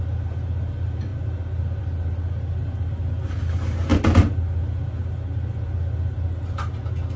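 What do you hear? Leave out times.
Strawberry syrup simmering in a frying pan on a gas stove over a steady low hum.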